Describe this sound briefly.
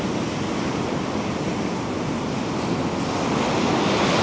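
Ocean surf breaking on a sandy beach: a steady rushing wash that swells and eases as the waves come in, with wind buffeting the microphone. A few brief short tones cut through.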